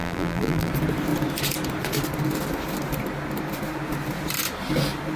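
Clear plastic shrink-wrap being slit with a utility knife and peeled off a cardboard box, giving a few short crinkles and crackles, the sharpest about one and a half seconds in and another cluster near the end.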